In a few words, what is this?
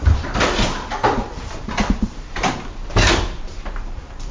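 footsteps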